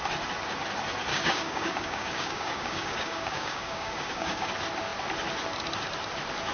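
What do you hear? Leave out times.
Pilot 78G fountain pen's steel nib scratching faintly across notebook paper, writing in short strokes.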